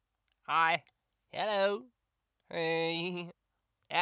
Speech > Solo speech
Surfer dude - kit - Generic lines kit
Subject : A bunch of generic voice lines and words/sentences. By OMAT in his van, with a surfer like tone. More in pack! Date YMD : 2025 August 06 Location : At “Vue de tout Albi” in a van, Albi 81000 Tarn Occitanie France. Shure SM57 with a A2WS windshield. Weather : Sunny and hot, a little windy. Processing : Trimmed, some gain adjustment, tried not to mess too much with it recording to recording. Done in Audacity. Some fade in/out if a one-shot. Notes : Some cringe sentence was said. We're aware it's poor and in retrospect I should have cut out the very end "laugh" sequence with the inappropriate "compliments" / comments. Please know, we were on a fun recording session and mood, and is not a thing we would say to someone or about someone IRL. While editing I did ask are sure you want to leave it in? "Yes" So I obliged. We shouldn't have built a character that objectifies women like this.
2025, 20s, A2WS, Adult, Dude, English-language, France, FR-AV2, generic, generic-lines, In-vehicle, kit, lines, Male, mid-20s, no, over-all, pack, phrases, RAW, sentences, Single-mic-mono, SM57, Surfer, surfer-dude, Tascam, VA, Voice-acting, yes